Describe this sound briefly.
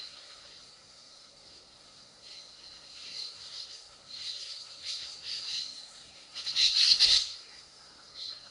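Wild birds chirping and calling.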